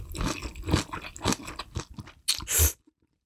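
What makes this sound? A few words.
chewing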